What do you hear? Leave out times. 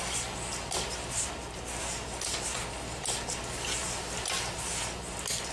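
Hands working salt-crust dough in a stainless-steel mixing bowl.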